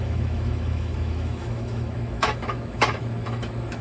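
A large carved wooden owl being set into the jaws of a Rockwell Jaw Horse: two sharp knocks about two and a half and three seconds in, the second the loudest, then a few lighter taps, over a steady low hum.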